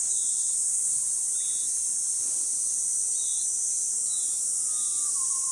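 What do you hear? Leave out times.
Insects buzzing steadily in a high, unbroken drone. A bird gives short rising chirps now and then.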